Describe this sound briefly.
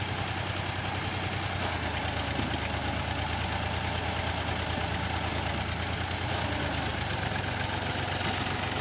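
Fiat Ghazi 75 hp tractor's diesel engine running steadily under load as the tractor works its mud-bogged rear wheels out of a flooded field over a log.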